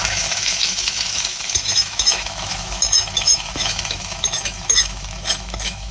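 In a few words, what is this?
sizzling oil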